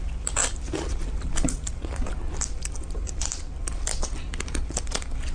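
Close-miked eating: chewing and wet mouth smacks on sauce-coated beef marrow bones, with small, irregular clicks of a metal spoon scraping out the marrow.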